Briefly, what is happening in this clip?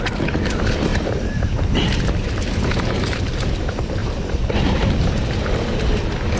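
Mountain bike descending a rough dirt trail at speed: a steady rush of tyre and wind noise on the microphone, with frequent sharp clicks and knocks from the bike rattling over stones and ruts.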